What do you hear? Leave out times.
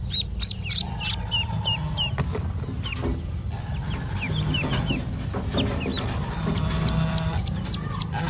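Newly hatched ducklings peeping.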